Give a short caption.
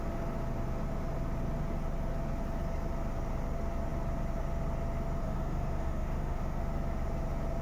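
Drilling rig machinery running steadily.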